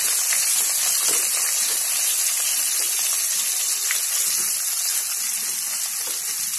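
Sliced onions sizzling steadily in hot oil in a metal pan as they fry towards golden brown, stirred with a metal spatula that gives a faint scrape or tap now and then.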